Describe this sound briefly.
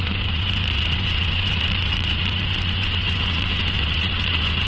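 Piper PA-38 Tomahawk's four-cylinder Lycoming engine and propeller running at low taxi power, heard inside the cabin as a loud, steady low drone. The low note steps down and back up a couple of times.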